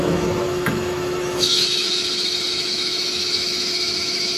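Metal lathe running with a steady hum and a click about a second in. About one and a half seconds in, a steady high hiss sets in, plausibly the tool taking a cutting pass on the spinning stock.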